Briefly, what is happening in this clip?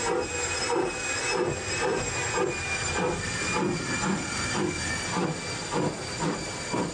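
Steam locomotive working hard, heard from the footplate: a regular exhaust chuff that quickens as the engine gathers speed, over a steady high hiss of steam in the cab.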